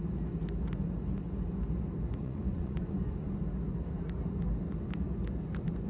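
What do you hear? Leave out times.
Steady engine and airflow noise of an Airbus A319 jet heard from inside the cabin, with a thin steady high whine and scattered light clicks and rattles.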